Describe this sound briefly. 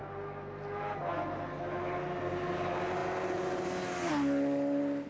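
Sport motorcycle engine held at a steady high note while the bike rides a wheelie, growing louder as it approaches.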